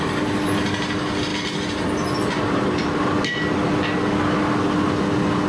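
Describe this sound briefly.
A smith straightening a small forged iron piece with light hammer taps, a few of them sharp clicks, over the steady hum of a forge blower.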